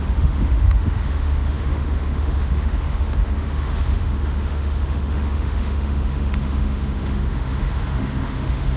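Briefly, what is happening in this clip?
Waterfall crashing down a cliff face, making a steady rushing rumble, with wind buffeting the microphone.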